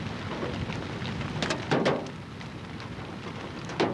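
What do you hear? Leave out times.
Wind buffeting a camcorder microphone outdoors.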